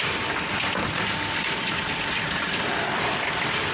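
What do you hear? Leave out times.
Pneumatic battery leak tester cycling.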